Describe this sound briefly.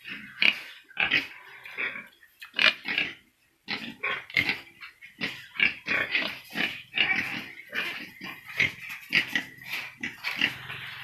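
Several pigs grunting in short, irregular bursts.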